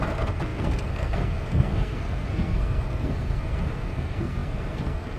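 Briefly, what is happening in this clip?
Rain falling on a car's roof and windscreen, heard from inside the cabin, over the low rumble of the car rolling along a rough paved road.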